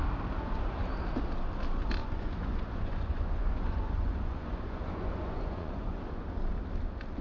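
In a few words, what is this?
traffic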